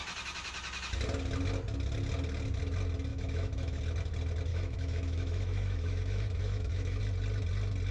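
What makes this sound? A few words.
car engine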